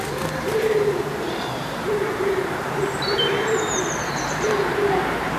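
A pigeon cooing in repeated low phrases, with a few faint high bird chirps in the middle.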